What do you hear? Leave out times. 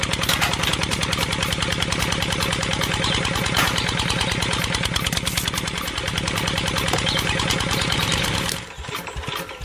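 Miniature model engine running steadily with a rapid, even chugging as it drives a small water pump.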